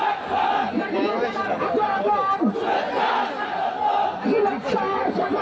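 Political slogan-shouting: a man shouts short slogans into a handheld microphone over a loudspeaker, and a crowd shouts along with him in a steady, unbroken run of loud voices.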